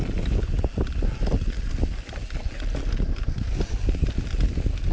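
Mountain bike descending a rough dirt singletrack: heavy wind buffeting on the microphone, with a constant clatter of quick knocks and rattles from the bike over the bumps.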